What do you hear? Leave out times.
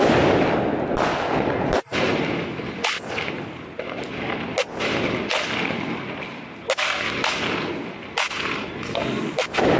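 Argento Exotica consumer firework battery (cake) firing shot after shot.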